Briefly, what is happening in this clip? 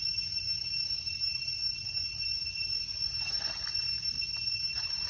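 Cicadas droning in the forest canopy as one steady, high-pitched whine.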